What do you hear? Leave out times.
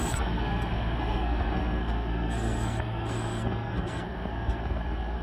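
CrossCountry Class 220 Voyager diesel-electric multiple unit pulling into a station platform.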